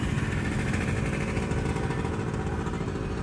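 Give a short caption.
Motorcycle engine running at a steady speed, a fast even beat with no revving.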